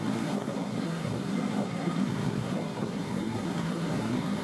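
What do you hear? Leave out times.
Tender boat's engine running steadily at speed, a constant drone, with the churning of its wake over it.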